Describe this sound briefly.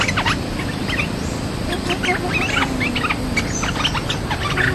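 Bulbuls chattering and calling in repeated bouts of rapid notes, with quieter spells between the bouts.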